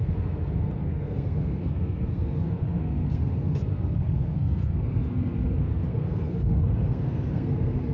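A steady low rumble of a running engine, with a constant hum over it. A single thump comes about two-thirds of the way through.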